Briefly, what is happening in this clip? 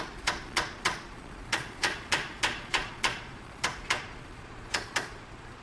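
Hammer tapping on an old wheel bearing used as a driver to seat a new wheel bearing into a Ford 8.8 rear axle housing.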